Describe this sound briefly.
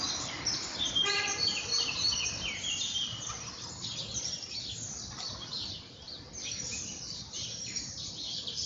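Morning chorus of several songbirds singing and chirping at once, many short high notes and trills overlapping.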